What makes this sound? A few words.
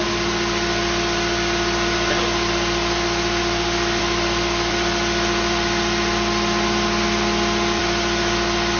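hydraulic power unit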